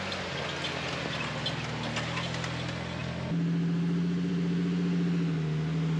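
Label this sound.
jeep engine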